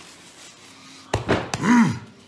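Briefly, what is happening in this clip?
A man chewing a mouthful of food.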